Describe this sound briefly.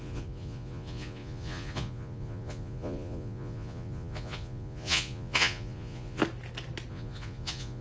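Dry, papery sheath being peeled and torn from a long plant stalk by hand, crackling and crinkling.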